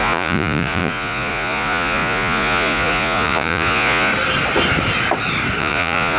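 Outdoor evening ambience by a city lake: a steady background hum with a constant high-pitched drone over it, and scattered short chirps and clicks, one sharper click about five seconds in.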